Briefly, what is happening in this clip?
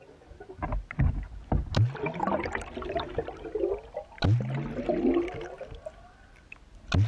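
Paintball gun fired underwater from a CO2 tank.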